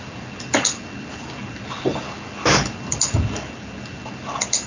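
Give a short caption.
Scattered clicks of a computer mouse and keyboard, about seven in all and some in quick pairs, over faint room hiss.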